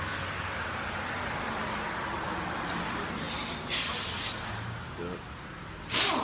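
Muffler-shop background: a steady low hum with two short hisses of air, a longer one about halfway through and a brief one near the end.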